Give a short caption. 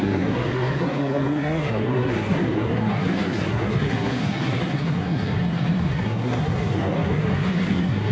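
Engines of several compact demolition-derby cars running and revving at once, their pitches rising and falling over each other.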